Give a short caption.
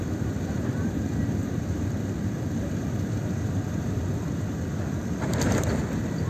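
Airliner cabin noise during landing: a steady low rumble of the jet engines and airflow.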